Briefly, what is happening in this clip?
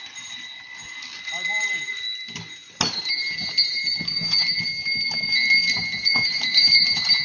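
A pair of oxen hauling logs through the forest.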